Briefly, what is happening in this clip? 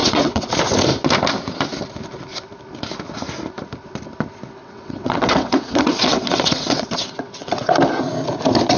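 Paper leaflets and a cardboard box with its insert being handled, in irregular bursts of rustling, crinkling and small clicks.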